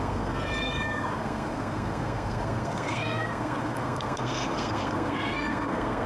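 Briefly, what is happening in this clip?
A cat meowing.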